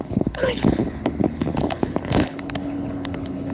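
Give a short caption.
Garbage truck working a wheelie bin: a run of rattling knocks and clatter ending in one loud bang.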